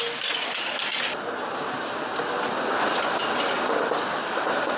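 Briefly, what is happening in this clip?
Engine assembly-line factory noise: a steady hum with scattered sharp metallic clinks and clicks of metal parts being handled.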